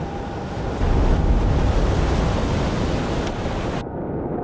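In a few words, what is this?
ocean waves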